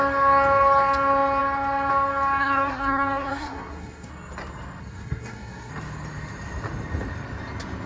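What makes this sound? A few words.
train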